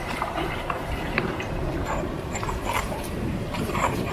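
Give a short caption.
Granite mortar and pestle grinding and pounding a wet jerk seasoning paste, stone on stone, with quick irregular knocks and scrapes.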